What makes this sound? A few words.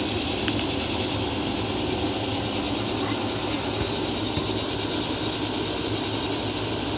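ambience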